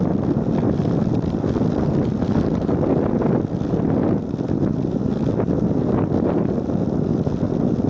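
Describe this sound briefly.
Wind rushing and buffeting over a camera's microphone carried on a bicycle descending at speed: a steady, dense rushing noise with no break.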